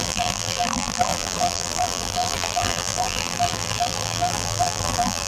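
Outdoor ambience in which a short note repeats evenly about two and a half times a second, with a couple of sharp clicks about half a second in.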